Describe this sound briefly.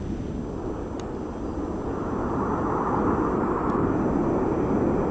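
Jet noise from a formation of Saudi Hawks display-team BAE Hawk jets passing overhead.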